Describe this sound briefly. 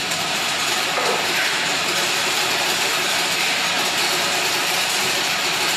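Diode vision counting and boxing machine running: a steady mechanical rattle with a dense patter of small clicks as the diodes clatter across the counting tray.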